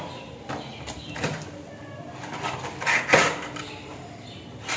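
Small cardboard incense box being handled and opened, with short scraping and tapping noises, the loudest about three seconds in. A bird coos faintly in the background.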